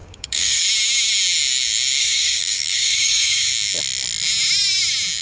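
Fly reel's click-and-pawl ratchet buzzing loudly and steadily for about five seconds as a hooked carp runs and pulls line off the reel. It stops just before the end.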